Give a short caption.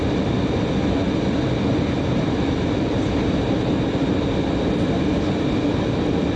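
Steady turbofan engine and airflow noise inside an airliner cabin on descent for landing, a constant loud rush with a few steady tones in it.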